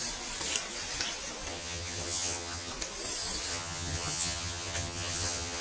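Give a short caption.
Steady hiss of a running forest creek, with scattered small clicks.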